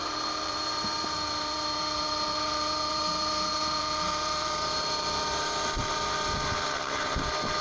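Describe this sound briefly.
Radio-controlled model helicopter in an Agusta 109 scale fuselage flying overhead: a steady high whine of its electric motor and spinning rotor.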